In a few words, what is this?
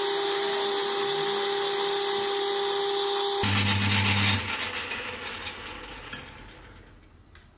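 lathe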